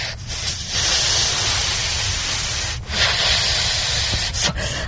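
A person breathing deeply through an anaesthetic gas mask: two long hissing breaths, the second starting about three seconds in.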